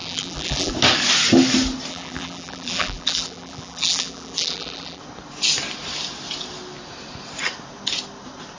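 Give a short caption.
Trading cards handled in the hands: faint irregular clicks and light scrapes as the cards are slid off one another.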